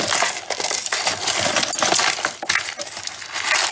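Costume jewelry being handled and sorted: metal and bead pieces clinking lightly against each other, with rustling. The sound is a run of quick, irregular clicks.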